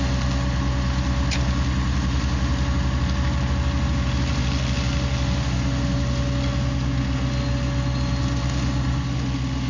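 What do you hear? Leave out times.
Sany SY50U mini excavator's diesel engine running steadily while working a Mongo hydraulic flail mulcher.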